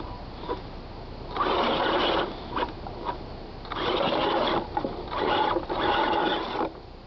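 Remo Hobby RC trail crawler's electric motor and gear drivetrain whirring in three short bursts as it is driven over the boards of a wood pile.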